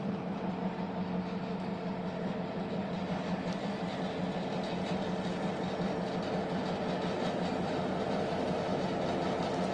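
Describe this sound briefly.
Diesel road-switcher locomotive moving slowly with a loaded car, its engine drone growing steadily louder as it approaches.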